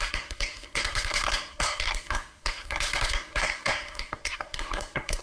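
Metal spoon clinking and scraping against a small glass bowl while stirring a thick yogurt sauce, a quick, irregular run of clinks.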